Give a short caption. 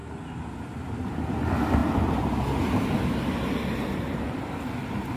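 A motor vehicle passing on the road close by.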